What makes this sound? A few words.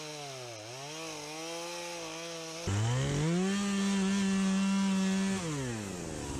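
chainsaw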